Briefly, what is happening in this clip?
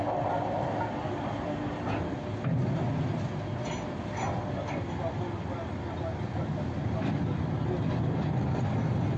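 Voices of a crowd of ferry passengers chattering over a steady low engine rumble.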